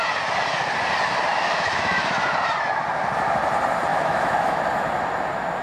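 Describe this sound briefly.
LNER A4 Pacific 4464 Bittern passing at about 90 mph.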